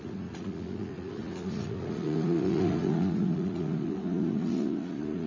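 A motor vehicle engine running. It grows louder about halfway through, then eases off toward the end.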